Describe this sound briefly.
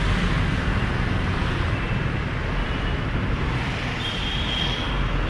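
City road traffic running steadily, with vehicle horns honking in short toots several times.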